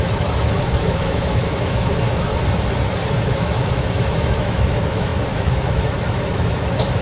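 Gas stove burner running under a wok of cola chicken simmering in its sauce, a steady low rumble; the sauce is reducing to thicken.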